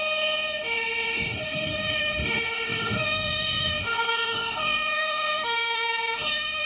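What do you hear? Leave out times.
German two-tone fire engine sirens (Martinshorn) sounding as several fire trucks pass, their alternating high and low notes overlapping out of step.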